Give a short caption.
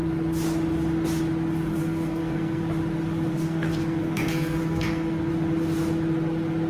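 Kenwood 25-litre microwave oven running with a steady hum while it heats food.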